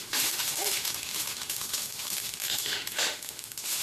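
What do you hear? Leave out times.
Thin plastic wrapper crinkling and crackling as it is pulled and worked off a clear plastic toy tube by hand, with a few sharper crackles along the way.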